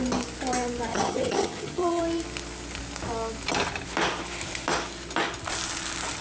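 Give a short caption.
Banana oatmeal pancake batter frying in hot oil in a nonstick pan.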